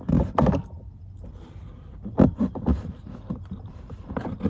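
Hands working a small rubber hose loose from the clips on an ATV carburetor: irregular knocks, rubs and rattles of handling, over a low steady rumble.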